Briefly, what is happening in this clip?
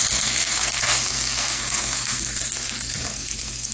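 Eggs frying in a nonstick pan: a steady sizzle with scattered small pops and crackles.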